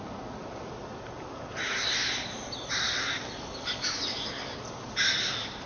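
Owl chick at the nest hollow giving four short, harsh, breathy calls about a second apart.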